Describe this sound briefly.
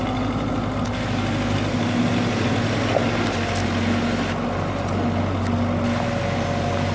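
1984 Case 480LL tractor-loader's four-cylinder diesel engine running steadily as the machine drives about.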